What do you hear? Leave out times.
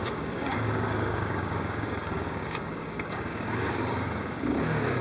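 Motorcycle engine running while riding.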